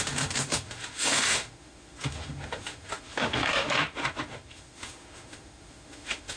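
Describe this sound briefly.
Tarot cards being handled and dealt onto a table: short rustling, sliding runs of cards with sharp snaps and taps as single cards are laid down.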